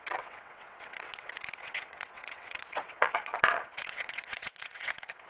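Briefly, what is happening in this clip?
Small clear plastic parts bag crinkling and crackling in the hands as it is handled and cut open with scissors.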